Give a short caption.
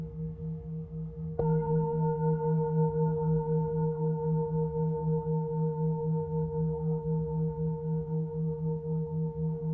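A singing bowl ringing with a slow, pulsing waver.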